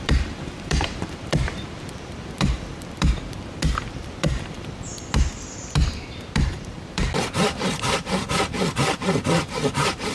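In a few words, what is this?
hatchet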